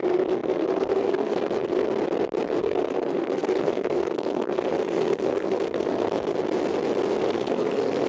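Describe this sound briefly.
Mazda MX-5 four-cylinder engine at racing revs, heard inside the car, its pitch drifting slowly up and down as the throttle varies, over steady wind and road noise.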